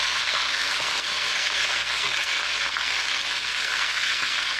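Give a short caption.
Chicken drumsticks frying in hot oil in a wok, a loud steady sizzle.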